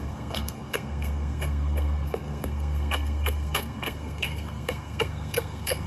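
Baby monkey's mouth clicking and smacking as it feeds, in irregular soft clicks a few a second, a few of them sharper.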